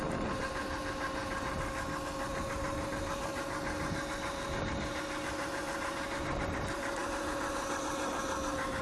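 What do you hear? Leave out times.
Mini moto (pocket bike) engine running under way at a steady high whine.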